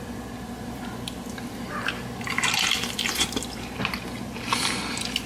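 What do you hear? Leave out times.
A person eating a piece of sauced seasoned chicken: wet chewing and smacking with scattered little clicks.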